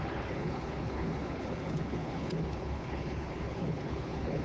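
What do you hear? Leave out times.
Steady rumble and rush of a moving passenger train heard from inside the carriage, with a few faint, short ticks.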